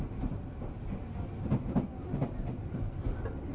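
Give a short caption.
Tokyu 8500 series electric train heard from inside a motor car while running: a steady rumble with wheels clicking over rail joints.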